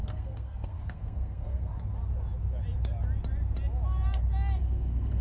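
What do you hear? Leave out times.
Voices of softball players and spectators calling out and chattering across the field, with a few sharp clicks over a steady low rumble.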